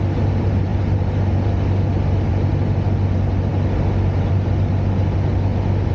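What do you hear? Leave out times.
Cessna 172's piston engine and propeller droning steadily, heard from inside the cabin, with a strong low hum that holds an even pitch and level throughout.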